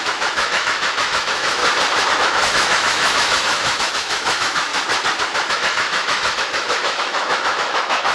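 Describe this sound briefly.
Steam locomotive running hard, a dense rapid beat of exhaust and running noise.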